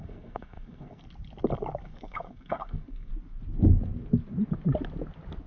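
Sea water heard underwater through an action camera's waterproof housing: irregular muffled low thumps, the loudest about four seconds in.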